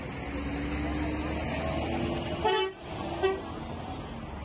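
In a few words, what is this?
vehicle horn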